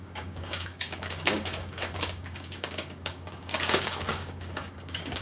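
Crinkling and rustling of a small plastic snack wrapper being handled and opened by hand, a run of irregular sharp crackles.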